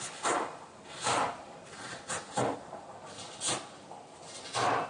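Kitchen knife striking a cutting board in slow, irregular cuts: about seven separate sharp knocks.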